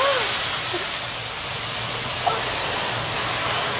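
Food sizzling on a hot teppanyaki iron griddle: a steady, even hiss.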